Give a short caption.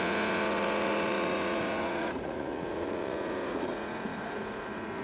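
FDM 3D printer printing.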